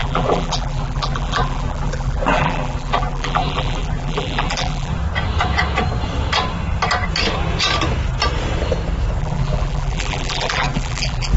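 Metal wrench clicking in scattered, irregular sharp clicks while the brake caliper bracket bolts are tightened, over a steady low hum.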